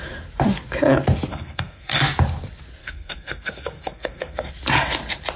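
A sharp click a little after one and a half seconds in, then a run of quick light taps and scuffs as a foam ink blending tool is dabbed onto an ink pad and worked over the edge of a paper strip to ink it.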